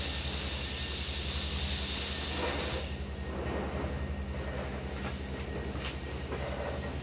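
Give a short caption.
Industrial vacuum hose running, a steady hiss over a low hum as it sucks up spent blasting grit from the containment floor.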